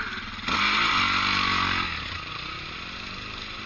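Dirt bike engine: a sudden loud burst of revs about two-thirds of a second in that falls away in pitch over the next second or two, then picks up again, over a steady low idle.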